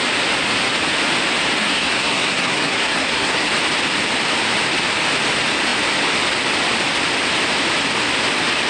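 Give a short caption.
Steady rush of water pouring down a concrete weir spillway into the river, an even roar that holds without change.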